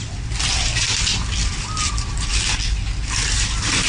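Fresh coconut palm leaflets rustling and swishing as they are bent and pulled through a hand weave, in a few short bursts.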